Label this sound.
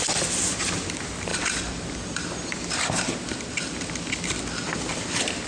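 handling noise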